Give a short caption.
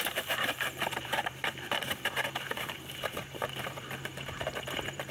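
Dry leaves and twigs crackling and a stick scraping as a rough collie paws and chews at a log.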